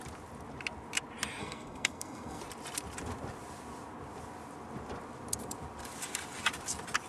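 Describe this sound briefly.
Steady road and engine noise inside a moving car.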